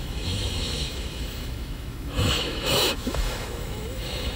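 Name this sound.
breathing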